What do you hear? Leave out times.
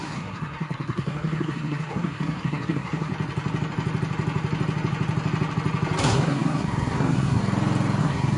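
Troy-Bilt snow thrower's 179cc single-cylinder overhead-valve engine running steadily and loud after starting on a freshly rebuilt carburetor, with the choke set at half.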